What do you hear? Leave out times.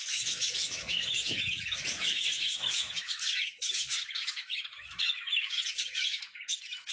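A flock of budgerigars chattering and chirping: a dense, continuous run of quick high-pitched warbles and squawks that thins out briefly a few times.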